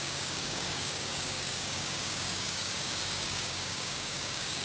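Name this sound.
pressure washer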